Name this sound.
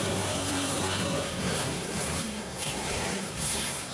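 string trimmer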